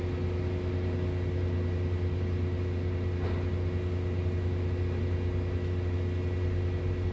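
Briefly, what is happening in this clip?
Heavy diesel engine running at a steady, unchanging speed, a constant low drone heard from inside a vehicle cab.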